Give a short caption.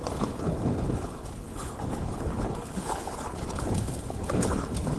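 Wind buffeting the microphone of a camera riding on an electric e-bike, over a steady low rumble of tyres on a rough dirt trail.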